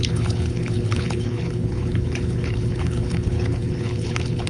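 Silicone-coated whisk stirring egg whites and sugar in a glass bowl: soft, irregular wet clicks and ticks of the whisk against the glass, several a second, over a steady low hum. The whites are being stirred slowly to dissolve the sugar without beating in air.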